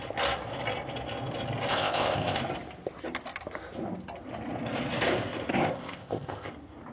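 Epson SureLab D3000 10-bin sorter cabinet rolled across the floor on its casters: a low rumble and rattle for about three seconds, then several knocks as it is pushed into place against the printer.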